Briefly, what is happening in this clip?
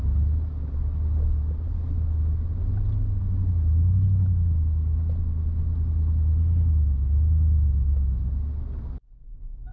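A Nissan Patrol 4WD's engine running while driving off-road.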